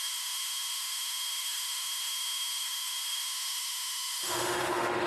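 Metal lathe running with its tool taking a cut on a part held in a four-jaw chuck: a steady high hiss and whine with faint steady tones. About four seconds in, the lathe's deeper running hum comes in.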